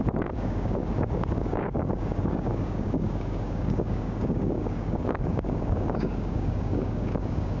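Wind buffeting the microphone on the open deck of a passenger ferry under way, gusting unevenly over a steady low drone from the ship.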